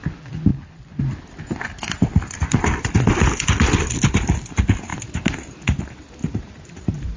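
Hoofbeats of a horse loping on a sand arena, the lope's three-beat rhythm. They grow louder as the horse passes close, about two and a half to four and a half seconds in, then fade as it moves away.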